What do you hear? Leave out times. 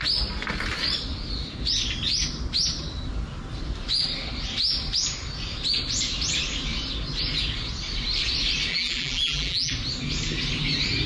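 Small birds chirping busily: a dense stream of short, high, quick falling chirps, several birds calling over one another, with a low steady rumble underneath.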